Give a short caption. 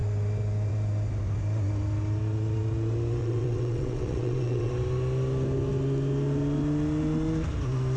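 Honda CBR600 F4 sport bike's inline-four engine under way.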